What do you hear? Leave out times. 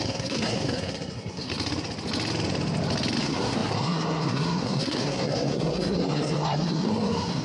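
Suzuki Yes 125 motorcycle's single-cylinder four-stroke engine running and being revved.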